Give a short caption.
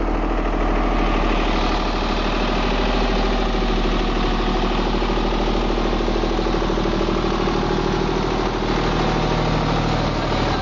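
Tractor diesel engine running steadily under the load of a PTO-driven mechanical road broom.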